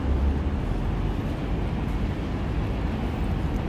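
Steady low rumble and rushing noise of a moving vehicle, with no distinct events.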